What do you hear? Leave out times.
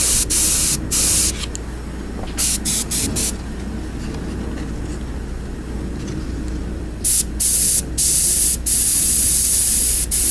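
Airbrush hissing as it sprays paint in a string of short strokes.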